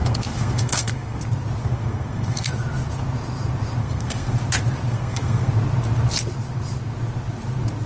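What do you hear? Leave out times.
Handling noise from a hand pressing and smoothing a film sheet covered with clear mylar on a flat surface: about eight scattered sharp clicks and crackles over a steady low hum.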